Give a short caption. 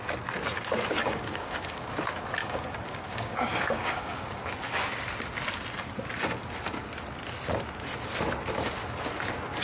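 A car battery being worked loose and lifted out of its tray: irregular knocks, clicks and scrapes of the plastic case and handle against the engine bay, with keys jangling.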